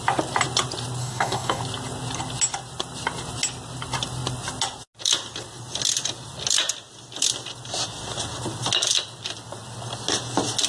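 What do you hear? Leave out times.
Irregular metallic clinks and clicks of hand tools and bolts as an alternator is bolted back onto its engine-mounted bracket.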